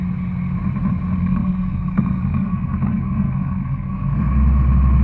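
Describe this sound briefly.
Duramax diesel pickup engine running hard at high, steady revs.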